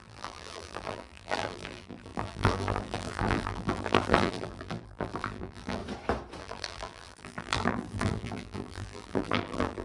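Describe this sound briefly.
Hands handling album packaging: an irregular stream of rustling, tapping and knocking.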